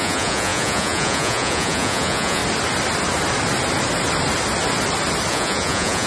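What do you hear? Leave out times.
Floodwater rushing through a street in heavy rain: a loud, steady rushing noise.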